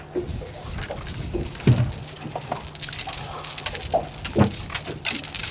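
Fishing reel being wound in on a boat, a run of small clicks over a steady low hum, with two short knocks about one and a half and four and a half seconds in as a small flatfish is brought up.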